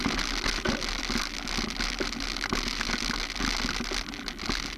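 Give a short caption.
Steady rushing, crackling noise with many small clicks: wind and handling noise on a camera's microphone as it travels along a dirt footpath.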